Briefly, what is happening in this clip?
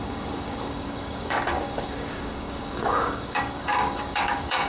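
Scattered light metal clicks and scrapes of a 3/16 Allen key working the button-head bolts of a steel skid plate's access door, coming as single ticks and small clusters.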